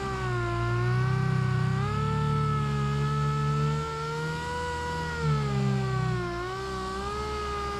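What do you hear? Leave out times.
Air-powered palm sander wet sanding car clear coat with a fine-grit disc, running with a steady high whine. Its pitch sags slightly now and then as it is pressed into the panel.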